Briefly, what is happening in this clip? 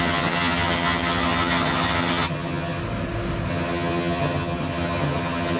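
Claas Jaguar 950 self-propelled forage harvester running under load while chopping maize, a steady machine drone with held tones, mixed with the engine of the tractor hauling the trailer alongside.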